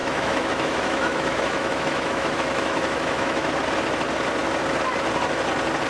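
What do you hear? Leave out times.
Diesel engine of an aerial ladder fire truck running steadily, a constant dense mechanical noise with a faint steady whine in it.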